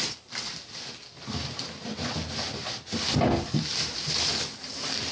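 Plastic wrapping rustling and crinkling as a Segway Mini Pro self-balancing scooter is pulled out of its cardboard box. A short, loud, low sound comes about three seconds in.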